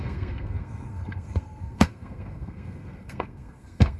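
Aerial fireworks shells bursting. One sharp bang comes about one and a half seconds in, and a quick run of smaller cracks comes near the end, over a continuous low rumble.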